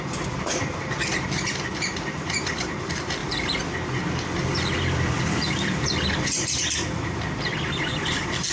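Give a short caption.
Several budgerigars chattering with short, high chirps and squawks.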